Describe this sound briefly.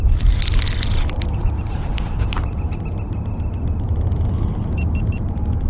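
Fishing reel being cranked against a hooked fish on a bent rod, its gears giving a rapid, steady ticking, over a low rumble.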